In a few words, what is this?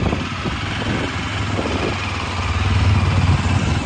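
motorcycle exhaust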